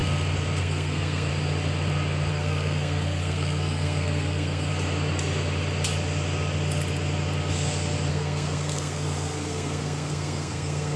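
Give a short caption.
Steady, loud low hum of sugar mill machinery running, with scattered light clicks and scrapes from hand tools working a rubber conveyor belt.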